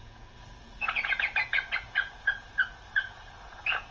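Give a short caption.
A recorded bald eagle call played back from a sound plate on a 1979 Microsonics 300 microphonograph through its small built-in speaker.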